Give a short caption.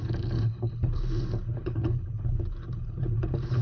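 Wind buffeting the microphone with a heavy, steady low rumble, over water rushing and splashing against a sailing trimaran's hulls. Scattered sharp clicks and rattles of lines being worked through the boat's blocks and rigging.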